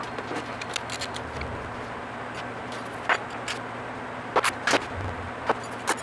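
A scattering of short, sharp clicks and knocks, about seven in all, the loudest near the middle, over a steady low hum.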